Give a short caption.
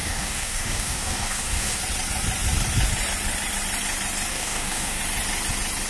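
Car engine idling steadily during an HHO engine carbon cleaning.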